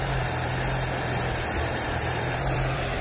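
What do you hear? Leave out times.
Sprinkler head spraying water over a lawn: a steady hiss, over a low steady rumble.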